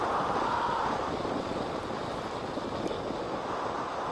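Wind from a tandem paraglider's flight rushing over the GoPro microphone, a steady rough rush that eases a little about a second in.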